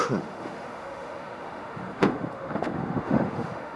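Car door handling on a 2012 Mazda 6 sedan: a sharp knock right at the start and another about two seconds in, followed by a few lighter clicks.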